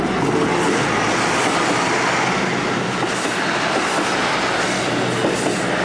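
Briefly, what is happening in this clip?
JR Central KiHa 75 diesel multiple unit approaching and passing close over a level crossing, its diesel engines running and its wheels clattering on the rails, with the crossing's warning alarm ringing.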